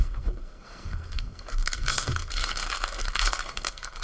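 Wrapper of a 2013 Upper Deck SP Authentic football card pack being torn open and crinkled, a dense crackle that starts about two seconds in, after a few light handling clicks.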